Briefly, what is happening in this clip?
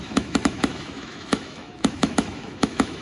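Aerial fireworks bursting: a rapid, irregular barrage of sharp bangs and crackles coming in dense clusters, with brief lulls between volleys.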